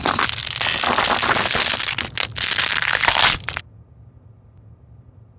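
Wooden pencil tip crunching and crackling as steel cutter blades close through the wood and lead. It runs for nearly four seconds with a couple of brief breaks, then stops suddenly.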